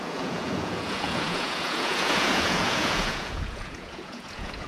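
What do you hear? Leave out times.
Sea waves breaking and washing around rocks on the shore.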